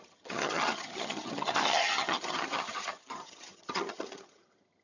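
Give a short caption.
Digging through a pile of rusted sheet-metal car body panels and leaf litter: irregular scraping, clanking and crunching of metal and debris.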